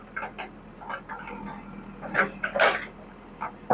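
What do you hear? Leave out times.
JCB backhoe loader's diesel engine running steadily.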